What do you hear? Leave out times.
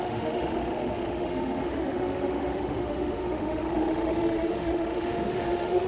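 A JR East E233-series electric train pulling out of a station, its traction motors whining in steady tones over a continuous rumble of wheels on rail as it gathers speed.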